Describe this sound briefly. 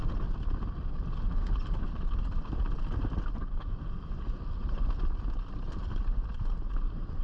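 Mountain bike (Canyon Strive 6.0) ridden fast down a dirt bike-park trail.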